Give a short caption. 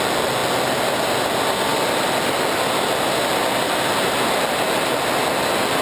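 Bixler 3 RC plane's electric motor and pusher propeller running steadily in flight, heard from the plane's onboard camera under a loud rush of airflow.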